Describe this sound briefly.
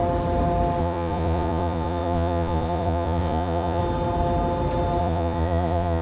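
Yokohama Municipal Subway 3000A train's onboard electrical equipment giving a steady hum of several whining tones, one of them pulsing, over a low rumble, with no rise or fall in pitch.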